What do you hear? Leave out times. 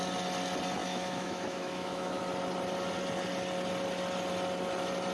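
Small outboard motor running at a steady cruising speed, pushing a loaded aluminium boat, its hum holding one constant pitch throughout.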